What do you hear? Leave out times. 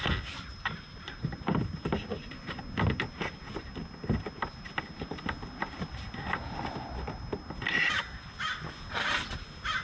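Scattered clicks and taps of small T25 Torx screws being fitted by hand and plastic intake parts being handled in an engine bay.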